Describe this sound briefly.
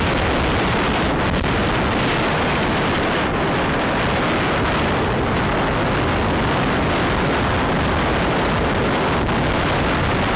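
Loud, steady wind noise rushing over the microphone on the bow of a moving motorboat, an even roar with no let-up.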